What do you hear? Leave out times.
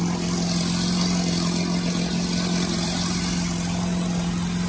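Pickup truck engine pulling at steady throttle through deep water, heard from inside the cab.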